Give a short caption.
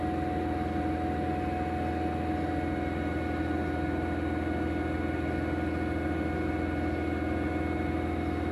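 Air compressor of the SNCF BB 7200-class electric locomotive BB 7350 running steadily, a continuous loud drone with several constant hum tones.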